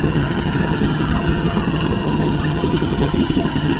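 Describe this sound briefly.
Underwater sound of a scuba diver's regulator breathing: gurgling, rumbling bursts of exhaled bubbles with a brief hiss of inhalation and a few sharp knocks.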